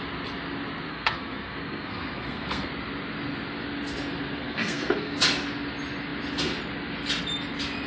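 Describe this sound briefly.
Steady background hiss with a low hum.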